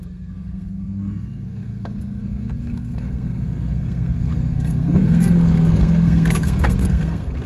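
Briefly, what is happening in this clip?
Truck engine and road noise heard from inside the cab while driving.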